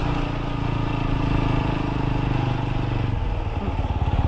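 TVS Apache RTR 200 4V's single-cylinder engine running as the bike is ridden. About three seconds in, the engine note drops to a lower, evenly pulsing beat.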